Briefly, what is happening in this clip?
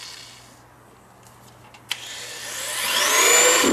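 Electric drill boring through a plastic fender.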